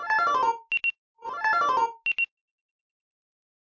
Sound effects > Objects / House appliances
improved ringtone
I used FL Studio 21 and Audacity to make this sound.
mobile, phone, ring, ringtone, smartphone